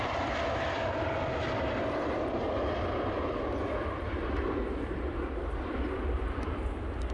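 Twin-engine jet airliner at take-off thrust, rolling down the runway and lifting off: a steady loud jet roar, with a faint whine falling in pitch as it passes about half a second in.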